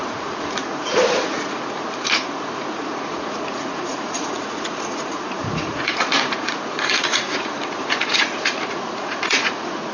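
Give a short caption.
Small hard-plastic parts of a snap-together Thomas the Tank Engine toy kit being handled and pressed together.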